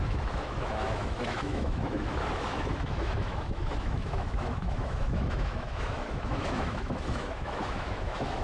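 Steady wind buffeting the microphone, with sea water washing and splashing underneath.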